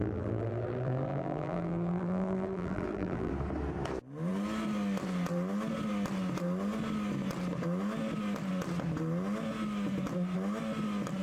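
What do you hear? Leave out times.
A car pulling away with its engine climbing steadily in pitch.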